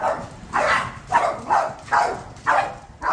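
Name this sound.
dog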